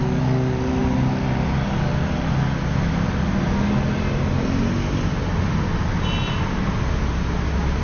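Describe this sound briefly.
Street traffic on a busy city road: a steady rumble of passing vehicles.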